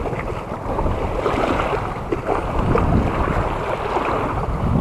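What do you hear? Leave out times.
Small waves lapping and breaking along the shoreline in a steady, swelling wash, with wind gusting on the microphone.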